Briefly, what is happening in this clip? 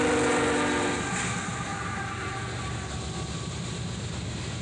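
Diesel freight locomotive horn sounding a chord of several tones in the grade-crossing pattern (long, long, short, long) as the train approaches, over a low engine rumble. The last long blast is the loudest as the lead locomotives pass. After it, loaded coal hoppers roll by with steady wheel-on-rail noise.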